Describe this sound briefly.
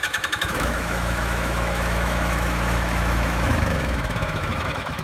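A 110-volt electric starter cranks a Poulan Pro snowblower's LCT engine with a rapid, pulsing whir that rises in pitch.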